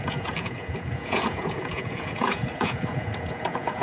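Metal clicks and rattles of pliers and a lip-grip tool working a hollow frog lure's hooks free from a snakehead's mouth, a few sharp clicks standing out in the middle, over a steady faint hum.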